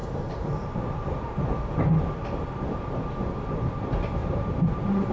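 Interior of a SEPTA Regional Rail electric train car running underground: a steady low rumble of wheels on the track with a faint steady whine above it. Two short louder clunks come about two seconds in and near the end.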